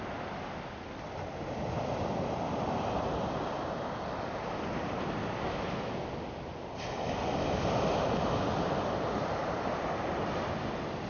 Qianzhouzi, Tamsui Dist., 新北市 - Sound of the waves
On the beach, Sound of the waves
Zoom H2n MS+XY
New Taipei City, Tamsui District, 4 January